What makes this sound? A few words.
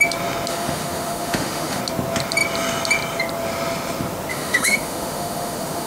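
marker pen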